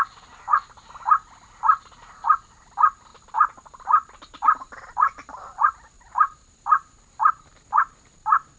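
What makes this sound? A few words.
waterhen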